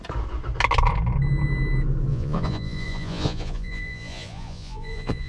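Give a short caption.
Cabin of a Toyota Tacoma TRD Pro: a few clicks and a sharp knock.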